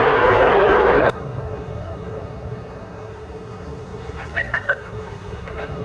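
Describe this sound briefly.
Boeing 747-8F's four GEnx turbofan engines roaring on the landing rollout, with a steady droning tone in the roar.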